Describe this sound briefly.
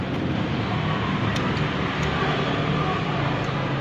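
Steady road traffic noise, a continuous rumble with no distinct events.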